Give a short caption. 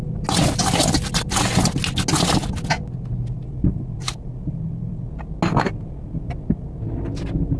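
Kitchen food-preparation sounds.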